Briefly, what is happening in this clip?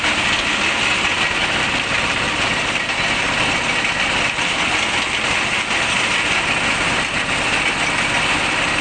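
Motorized sugarcane juice crusher running steadily, its motor driving the rollers as cane stalks are fed through and crushed.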